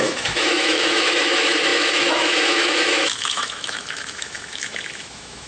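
Water pouring into a vessel, loud and steady for about three seconds, then dropping to a thinner trickle with a few small clinks.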